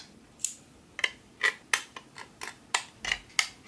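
Short, sharp metal clicks and taps, about three a second at uneven spacing, from a precision screwdriver set being handled and used on the small screws of a 2.5-inch SSD's casing.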